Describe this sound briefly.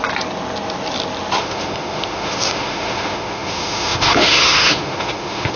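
Kitchen knife cutting on a wooden chopping board: a few separate slicing strokes through a tomato.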